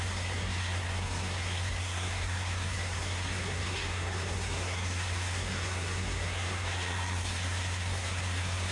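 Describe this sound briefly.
Concrete pump truck's diesel engine running steadily under load.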